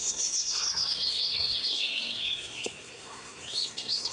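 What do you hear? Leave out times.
Birds chirping and singing in repeated phrases of rapid notes that sweep down from high to lower pitch, with stretches of a steady high insect-like buzz between them and a few faint clicks.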